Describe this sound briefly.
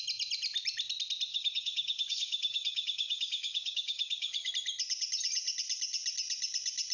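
Lovebird giving its long 'ngekek'.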